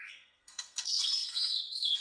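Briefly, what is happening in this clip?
White-rumped shama (murai batu) singing a long, varied run of short whistled and chattering phrases separated by brief pauses.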